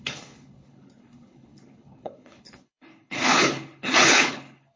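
Electric mixer grinder run in three short pulses, each under a second, grinding soaked rice batter with boiled potato in its steel jar. The pulses come after a couple of light knocks as the jar and lid are handled, and the last one starts near the end.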